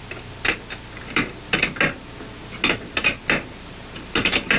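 Metal clicks of an open-end wrench on a hex-head bolt being tightened: about a dozen short, irregular clicks, some in quick pairs and clusters.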